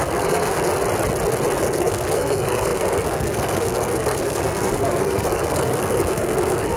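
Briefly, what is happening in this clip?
Boeing Stearman biplane's radial engine running steadily in cruising flight, heard from the open cockpit as an even, unbroken drone mixed with wind rush.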